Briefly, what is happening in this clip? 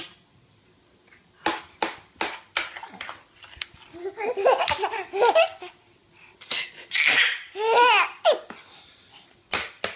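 A baby laughing in high, falling squeals, in several bouts, with sharp short knocks in between.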